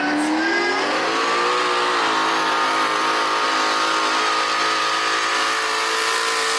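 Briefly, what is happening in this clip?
Turbocharged diesel pickup truck pulling a sled under full load.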